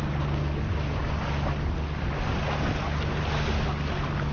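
Small powerboat's engine running with a steady low drone while the hull cuts through choppy water, with a hiss of splashing water and wind on the microphone.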